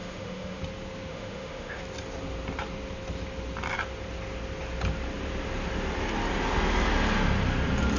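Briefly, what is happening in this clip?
Kitchen knife chopping celery leaves on a wooden cutting board: light, irregular taps of the blade on the wood.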